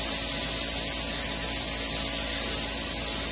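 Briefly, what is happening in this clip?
Gravity-feed air spray gun spraying a clear top coat of finish onto cabinets.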